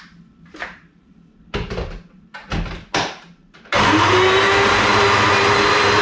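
A few knocks as the blender cup is handled and set on its base, then, about three and a half seconds in, an electric blender starts up and runs steadily, grinding chillies into the spice paste. Its pitch rises as it gets going and steps up a little near the end.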